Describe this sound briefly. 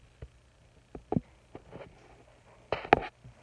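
A side door being opened.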